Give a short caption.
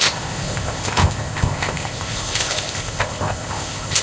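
Spicy broth with scallops in their shells bubbling in a pan, a steady soft simmer. Dry instant-ramen noodle blocks are set on top, making a few brief crackles and knocks.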